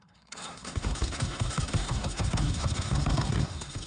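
Kubota D950 three-cylinder diesel being cranked over by its starter, starting about half a second in with a fast, even chugging. It almost catches but does not start, a hard cold start.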